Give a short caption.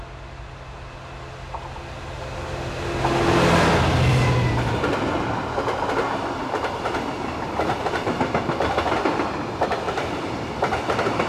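Diesel-hauled freight train passing.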